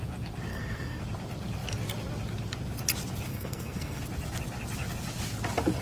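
A German Shepherd panting, with scattered faint clicks, a sharp click about two and a half seconds in and a knock near the end.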